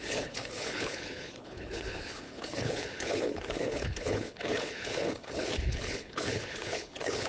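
A 12-inch hand post hole reamer being turned in the ground, its cutters scraping through the soil in a steady run of strokes, about two to three a second, as it bites down quickly.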